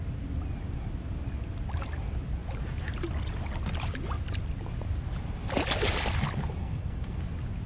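A hooked redfish (red drum) splashing at the surface beside a kayak, with small splashes and drips and one louder splash about six seconds in, over a steady low wind rumble on the microphone.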